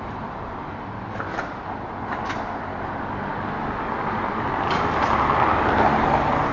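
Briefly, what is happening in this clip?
Street traffic: several cars passing one after another, each swelling and fading away, over a steady background hum of the city.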